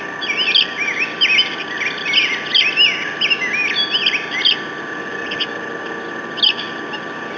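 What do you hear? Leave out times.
Small birds chirping and singing in many short overlapping calls, with a faint steady hum underneath.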